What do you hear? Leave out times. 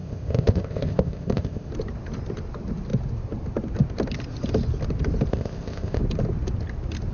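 Water sloshing and slapping against the hull of a plastic pedal fishing kayak on choppy open ocean, with scattered small knocks and clicks.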